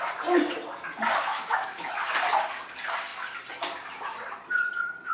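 Bathwater splashing and sloshing as children move about in a filled bathtub. A thin, high whistle-like tone starts near the end.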